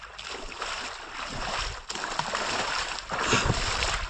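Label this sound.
water splashing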